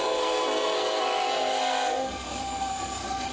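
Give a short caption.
Freight train locomotive air horn blowing several blasts, long and short, at a grade crossing.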